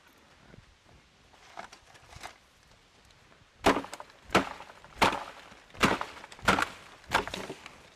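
Bamboo being chopped with a blade: six sharp strikes, about one every 0.7 seconds, beginning a little before halfway, with two fainter knocks before them.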